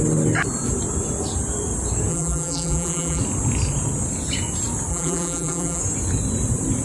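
Steady high-pitched drone of an insect chorus. A low steady hum cuts off abruptly just under a second in, and a few faint short chirps come through in the middle.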